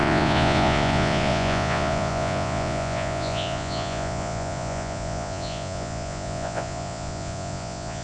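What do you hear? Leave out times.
Outdoor ambience.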